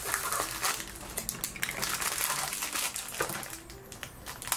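Foil blind-bag wrapper crinkling and crumpling in the hands, with scissors cutting into the foil near the end.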